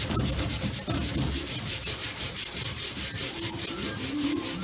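Paper kitchen towel scrubbed back and forth over a gritty baking-soda-and-oil paste on a cabinet top: a quick, even scratchy rubbing rhythm, several strokes a second.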